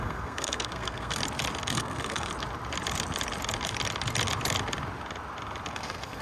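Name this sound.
traffic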